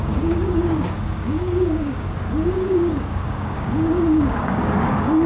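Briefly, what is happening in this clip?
Domestic pigeon cooing in its loft.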